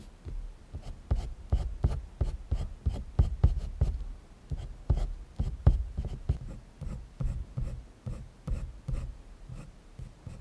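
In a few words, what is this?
colored pencil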